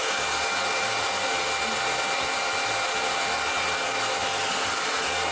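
Handheld hair dryer running steadily: a constant rush of blown air with a faint steady whine from the motor.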